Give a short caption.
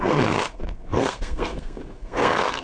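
Close-miked biting and chewing of freezer frost and crushed ice: rapid, irregular crunches, one after another.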